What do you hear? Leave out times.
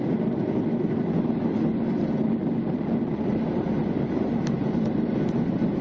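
Airliner jet engines and rushing air heard inside the passenger cabin during takeoff and climb-out. The result is a loud, steady, deep roar with a few faint, steady tones above it.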